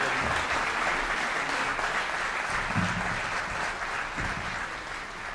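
Audience applauding, a dense steady clapping that slowly dies down toward the end.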